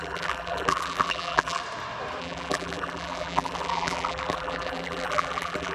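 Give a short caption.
Pickleball paddles striking a hard plastic ball in a rally: sharp, irregular pops.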